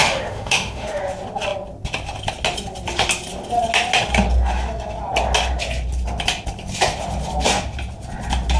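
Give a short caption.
Irregular metallic clinks, clicks and knocks from a desktop PC power supply's sheet-metal case, its cooling fan and screws being handled and worked on with a screwdriver.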